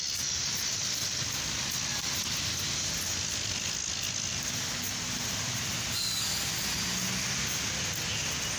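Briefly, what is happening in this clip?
Steady road traffic noise: a continuous wash of passing vehicles with no single event standing out.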